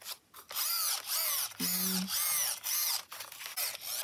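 The gearing in a Loona robot pet's right leg being turned by hand with the power off, giving a run of about five short whirring, grinding strokes, each rising and falling in pitch, with a sharp click near the end. The noise comes in only one direction of turning and the drive slips under torque, which the owners take for one gear riding over another, something come loose inside.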